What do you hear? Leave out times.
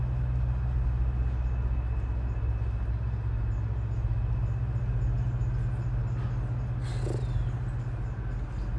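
Birds chirping faintly over a steady low hum.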